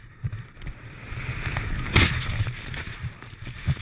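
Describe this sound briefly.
Snowboard riding down through deep powder: the board's rushing hiss through the snow.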